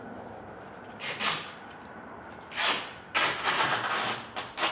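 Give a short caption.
House-wrap seam tape being pulled off the roll in short, noisy strips and rubbed down by hand, about a dozen pulls spread unevenly with quieter gaps between.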